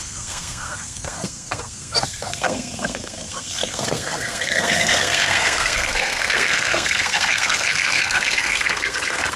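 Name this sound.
garden hose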